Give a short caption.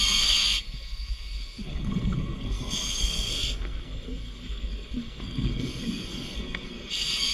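Scuba diver breathing through a regulator underwater.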